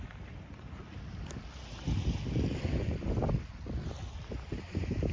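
Wind buffeting the microphone in irregular gusts, a low rumbling that grows stronger about two seconds in.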